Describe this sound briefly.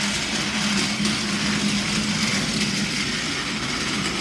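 Battery-powered Plarail TS-23 Ashima toy train's motor whirring and its wheels rattling along plastic track as it runs laps of an oval.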